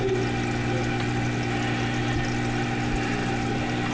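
Aquarium filter running: a steady hum with water trickling and splashing into the tank. A short tap comes a little over two seconds in.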